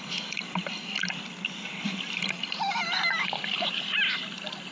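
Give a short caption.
Sea water sloshing and splashing around a swimmer.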